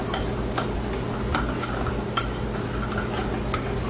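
Wire whisk stirring a thick starter batter in a glass bowl, giving faint, irregular clicks as it knocks the glass, roughly every half second.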